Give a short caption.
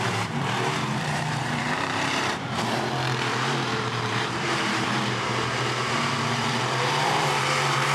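Monster truck engines running at full throttle during a race, revving up and down in pitch.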